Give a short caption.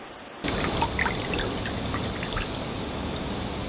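Shallow creek water.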